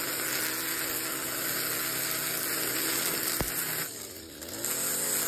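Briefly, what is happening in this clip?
String trimmer running while cutting grass.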